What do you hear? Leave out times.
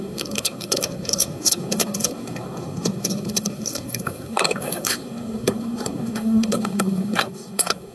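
A small carving blade cutting and scraping a groove into a wooden tool handle: a run of small clicks and scratches as chips come away.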